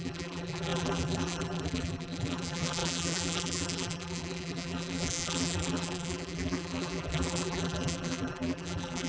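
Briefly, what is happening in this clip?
BNSF double-stack intermodal freight train's well cars rolling past close by: a steady rumble of steel wheels on rail.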